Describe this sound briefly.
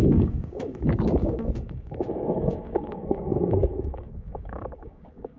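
Water sloshing and gurgling around a camera moving through shallow river water, with irregular splashes and knocks.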